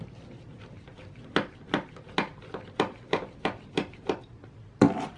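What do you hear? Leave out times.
A small Torx screwdriver working screws inside a Mac mini's aluminium case.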